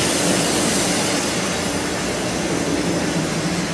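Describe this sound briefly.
A 500 Series Shinkansen pulls out along the platform with a steady electrical hum.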